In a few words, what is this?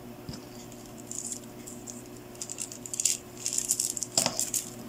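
bead bracelet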